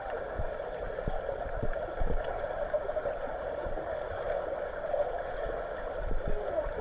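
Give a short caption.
Muffled underwater sound through an action camera's waterproof housing: water sloshing and gurgling, with frequent low thumps.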